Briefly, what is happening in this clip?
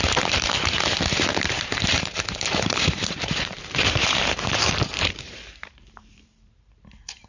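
Clear plastic pocket-letter sleeve crinkling and rustling as fingers work an item out of its pocket, with many small sharp crackles.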